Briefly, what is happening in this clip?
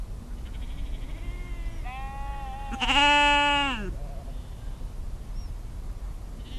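Sheep bleating.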